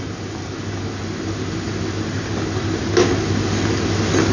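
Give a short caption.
Dough balls deep-frying in hot oil: a steady sizzle that grows slowly louder, while a slotted metal spoon turns them.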